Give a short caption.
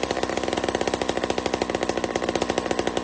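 Homelite XL76 two-stroke chainsaw being started.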